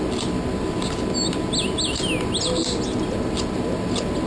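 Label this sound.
tweezers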